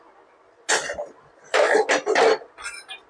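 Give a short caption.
A few short scraping and clattering sounds of bowls and utensils being handled on a granite kitchen counter.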